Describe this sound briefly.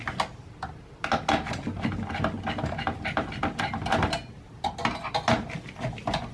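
Screwdriver tightening the screws of a CPU heatsink in a Dell Precision T3500 workstation: irregular clicking, with a few short pauses.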